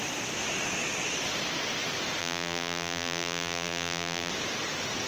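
Fast-flowing floodwater rushing steadily past people wading through it.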